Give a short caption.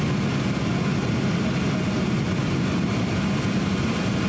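Steady cabin noise inside a Boeing 767-300 airliner on descent, the drone of its turbofan engines and rushing airflow heard from a window seat beside the engine.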